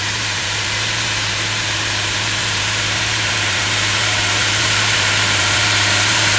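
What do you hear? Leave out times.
Massey Ferguson 399 tractor's diesel engine running under load as it pulls a two-furrow plough through the soil: a steady low drone whose pitch drops a couple of times.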